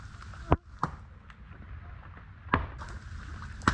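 Axe chopping into a small tree trunk: four sharp, unevenly spaced strikes, the second one lighter. Swamp water sloshes faintly around the chopper's legs between blows.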